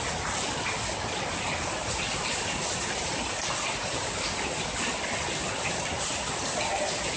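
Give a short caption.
Steady rain falling on leaves and the ground: an even, unbroken hiss with a few faint drop ticks.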